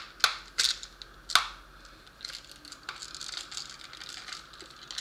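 Sharp clicks and taps from small hard objects being handled: four louder clicks in the first couple of seconds, then lighter, scattered ticking.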